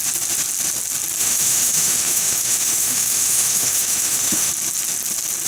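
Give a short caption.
Fried rice sizzling steadily in a frying pan on a gas stove, with a few faint knocks now and then.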